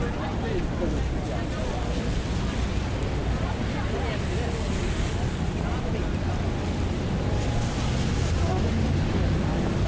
Lexington Ave, New York, NY, USA - Escaping MTA
Exiting Lexington Ave/59 street subway station.
Zoom H6